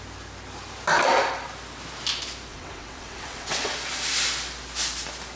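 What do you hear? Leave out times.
Kitchen utensils and measuring cups clacking against a plastic food-processor bowl and the countertop as herbs and spices are tipped in: a series of separate sharp knocks.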